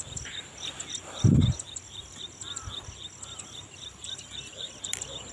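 Crickets chirping in a steady, regular rhythm. A dull low thump comes a little under one and a half seconds in, and a sharp click about four and a half seconds in.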